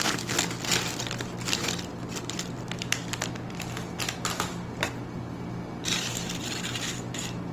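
Tortilla chips crackling and clattering as they are shaken out of a crinkly plastic snack bag onto a bowl of lettuce. Sharp crackles run for about five seconds, then after a brief lull the bag crinkles again about five and a half seconds in.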